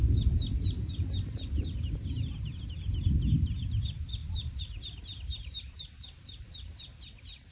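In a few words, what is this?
chick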